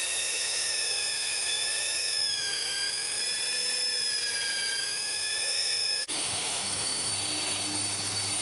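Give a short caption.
Power tools working solid wood, one after another with abrupt cuts: a Porter-Cable belt sander whining with a wavering pitch.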